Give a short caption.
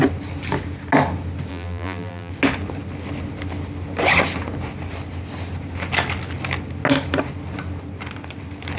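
Paper sheets being flipped and rustled on a desk, with scattered sharp clicks and taps as pens and other stationery are picked up and set down.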